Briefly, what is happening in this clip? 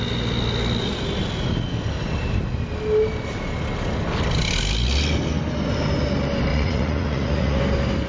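Caterpillar C12 inline-six turbo diesel of a Sterling L9500 dump truck running as the truck drives off and pulls around.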